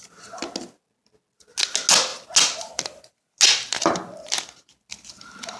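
Duct tape being ripped off the roll and torn: four sharp rips between about one and four seconds in, two of them drawn out, with soft crinkling of the tape being handled before and after.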